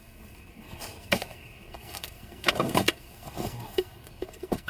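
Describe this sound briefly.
Scattered small clicks and knocks from handling food and drink: a fork in a plastic food container and an aluminium drink can being picked up and lifted to drink.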